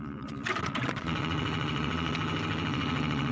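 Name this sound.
boat engine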